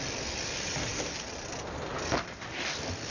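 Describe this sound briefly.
Steady street and traffic noise.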